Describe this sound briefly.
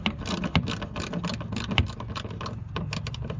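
Hand ratchet clicking.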